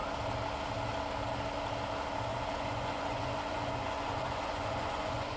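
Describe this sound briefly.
Pierce Velocity pumper fire engine's diesel engine idling steadily.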